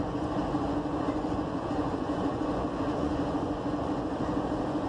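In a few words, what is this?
locomotive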